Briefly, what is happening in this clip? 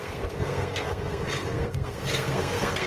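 Wind buffeting the microphone over the rush of choppy water along a small sailboat's hull, with several short splashes of spray.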